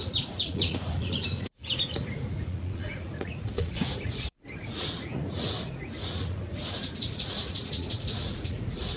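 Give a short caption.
Garden birds chirping and singing, with short trills and rising and falling phrases.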